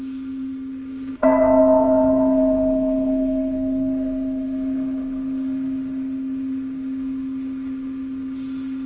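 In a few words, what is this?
bell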